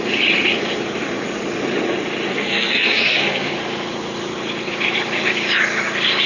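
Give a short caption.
Simpson 4200 PSI gas pressure washer's engine running steadily, with repeated bursts of loud hissing spray as the high-pressure jet blasts algae off concrete steps.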